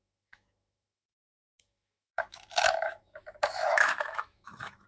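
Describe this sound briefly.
Plastic toy fruit and vegetables being cut apart with a plastic toy knife on a wooden chopping board and handled: clicking, tapping and plastic clattering in four bursts with short pauses between.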